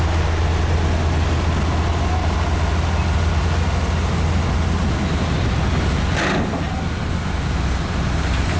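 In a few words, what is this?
bulldozer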